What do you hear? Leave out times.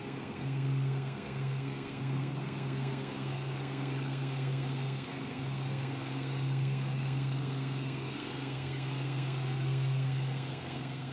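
Allis-Chalmers WD45 tractor engine running steadily at an even pitch, with a few brief dips.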